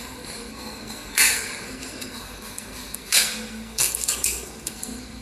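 Sharp plastic clicks from a Legrand single-gang wall switch being taken apart by hand: two loud snaps about two seconds apart, then a quick run of lighter clicks about two-thirds of the way through.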